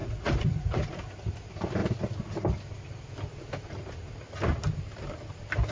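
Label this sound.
knocks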